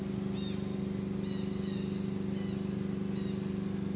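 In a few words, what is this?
motor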